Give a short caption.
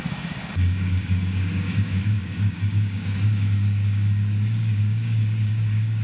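Boeing AH-64 Apache helicopter running on the ground: the twin turboshaft engines whine steadily under the noise of the turning rotors.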